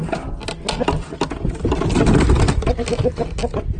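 Hens clucking as they move about, with scattered light knocks and a louder rush of noise that swells about two seconds in.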